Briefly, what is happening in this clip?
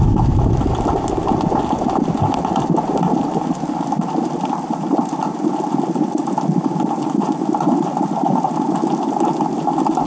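Small rocks rolling and clattering across the sea floor in the current and tide, heard underwater as a dense, steady crackle of tiny clicks.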